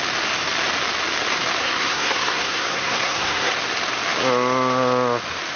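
Heavy rain falling on the fabric of a Coleman Cimarron dome tent, heard from inside as a steady hiss: a downpour. About four and a half seconds in, a man's voice gives a short, low, held hum.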